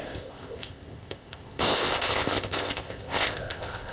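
Tissue paper rustling and crinkling as it is handled, in a louder burst about two seconds in that fades over a second, and a short one near the end.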